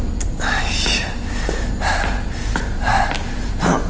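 A person whispering softly in short, breathy phrases.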